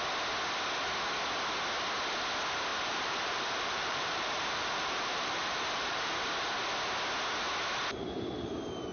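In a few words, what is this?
jet turbine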